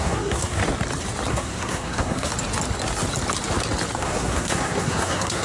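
Footsteps of a file of soldiers in full kit walking past on a sandy dirt trail: irregular boot falls and knocks, with equipment and slung rifles clicking and rattling.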